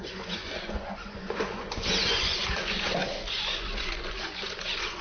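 Sony Aibo ERS-7 robot dog going through its motion self-test: the whir and clicking of its joint servos as it shifts its legs and head, with soft steps of its covered feet on a wooden floor, busiest about two seconds in.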